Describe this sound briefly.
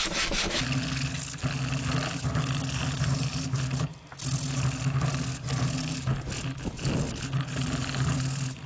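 Fine-grit sandpaper rubbed by hand over the weathered wooden top of a cable spool, close around steel bolt washers.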